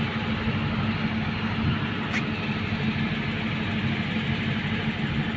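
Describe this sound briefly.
Steady drone of a car's engine and tyres while driving, with a constant low hum.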